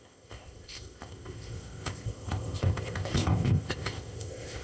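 Cookware being handled on a stove: light clinks and clicks, then a louder clatter of metal and glass about three and a half seconds in as a glass pot lid is handled, over a faint steady low background.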